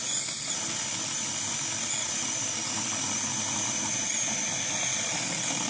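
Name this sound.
chainsaw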